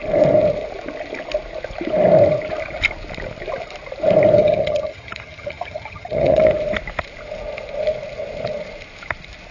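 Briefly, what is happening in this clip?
Kayak paddle strokes in the water.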